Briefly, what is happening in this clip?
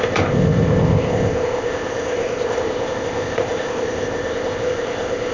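A steady faint hum.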